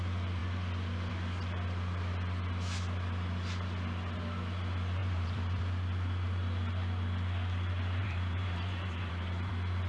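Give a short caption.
Steady low drone of an idling diesel locomotive engine of a standing VIA Rail passenger train.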